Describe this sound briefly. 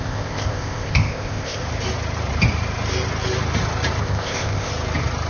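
Land Rover Discovery Sport's 2.0-litre TD4 four-cylinder turbodiesel idling steadily, with scattered light clicks.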